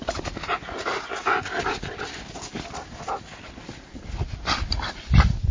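A dog panting rapidly and heavily while playing in snow, with a few loud low thumps near the end.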